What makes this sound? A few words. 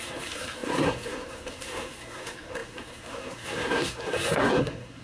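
plastic packaging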